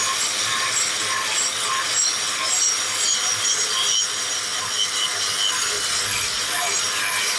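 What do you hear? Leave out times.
Caowang CW1336 wall chaser with a grinding wheel, grinding a concrete floor.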